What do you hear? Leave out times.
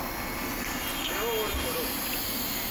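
Continuous band sealer running.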